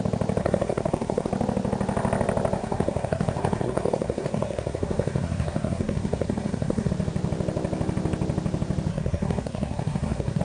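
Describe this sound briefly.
Bell UH-1 Iroquois helicopter in flight, its two-bladed main rotor beating in a rapid, even pulse under the steady turbine sound.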